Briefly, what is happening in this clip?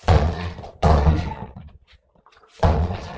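Roundhouse kicks from alternating legs hitting the ribs of a freestanding body-opponent training dummy, about ten heavy thuds. Each dies away quickly, and the later kicks land in quick pairs.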